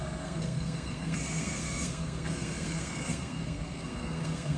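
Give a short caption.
Automatic CNC fabric-cutting machine working on a vacuum table: a steady low hum with the whir of the cutting head travelling along its gantry.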